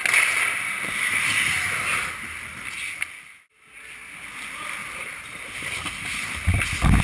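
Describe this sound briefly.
Ice hockey rink sound picked up by an action camera inside the goal: skates scraping on the ice, players calling out, and low thumps near the net.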